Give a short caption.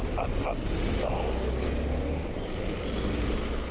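Hero Xpulse 200 4V's single-cylinder engine running as the bike rides in slow traffic, its pitch gliding slowly as the revs change, over a steady low rumble, with other road traffic around it.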